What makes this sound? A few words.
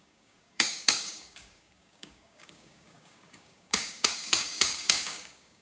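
hammer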